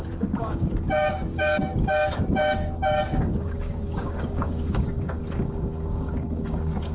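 A horn sounding five short, identical blasts in quick succession, about half a second apart, over steady wind and water noise. A brief voice-like sound comes just before the blasts.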